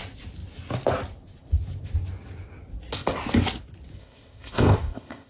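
A cat's plastic Elizabethan collar scraping and knocking against chair legs and the floor as the cat moves around in it, in a few short bursts with one sharp knock about four and a half seconds in.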